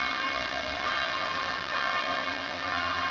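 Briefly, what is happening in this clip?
Church bells ringing, several bells sounding over and over in a continuous peal, over a low rumble.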